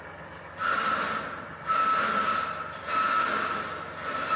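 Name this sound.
truck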